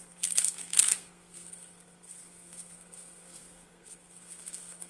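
A few short clicks and rustles in the first second or so as coriander powder is added with a spoon from a spice packet into a stainless steel bowl. After that only a faint steady hum.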